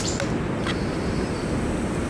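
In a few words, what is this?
bucksaw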